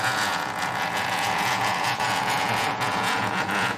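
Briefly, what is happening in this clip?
A hooked plexiglass scoring knife dragged along a line in an acrylic sheet, scoring a groove: a few short scrapes.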